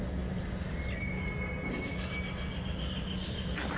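Steady low outdoor background rumble with faint clicks of small hand tools being handled, a faint thin high whistle in the middle, and a sharp knock near the end.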